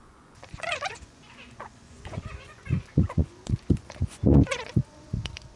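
Steel clutch plates of a mechanical limited-slip differential being lifted off and restacked by hand: a run of metallic clinks and scrapes, with a short squealing scrape about half a second in and the loudest clack about three-quarters of the way through.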